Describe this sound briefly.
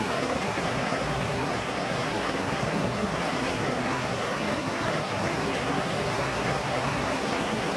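Whitewater rapids rushing over rocks: a steady, unbroken rush of water.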